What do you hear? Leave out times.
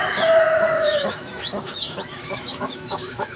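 Philippine native chickens.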